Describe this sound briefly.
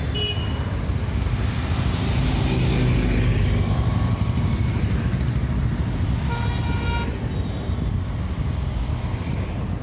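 Road traffic: a steady rumble of passing vehicles, with several short horn toots.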